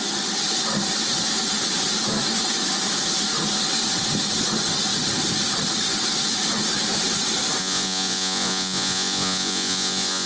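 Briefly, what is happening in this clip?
Steam locomotive hissing steadily and loudly with escaping steam.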